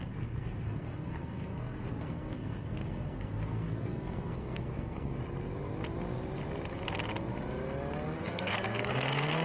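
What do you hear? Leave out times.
Triumph Speed Four's inline-four engine heard onboard.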